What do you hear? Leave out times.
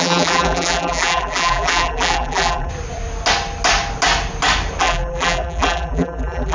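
Construction work.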